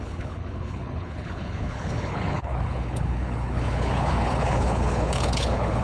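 Old metal truck grill being worked loose and pulled out, with a short sharp metallic scrape about five and a half seconds in. A steady low vehicle rumble starts about two and a half seconds in.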